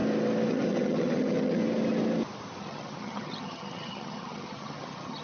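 Motorboat engine running steadily on the river, stopping abruptly about two seconds in; then faint open-air quiet with a brief high chirp.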